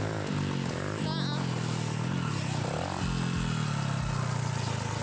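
Small 50cc mini dirt bike engine revving up and down, its pitch rising and falling with the throttle.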